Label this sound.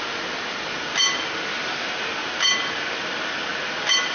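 level crossing bell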